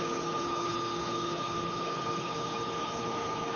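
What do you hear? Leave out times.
Induction heat-treatment machinery running.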